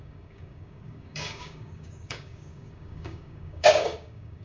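A spoon knocking and scraping against a glass bowl in a few short strokes, the loudest about three and a half seconds in, over a low steady hum.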